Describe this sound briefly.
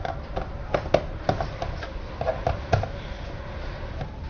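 Light clicks and taps of a small screwdriver and screws against a plastic case as the screws are taken out.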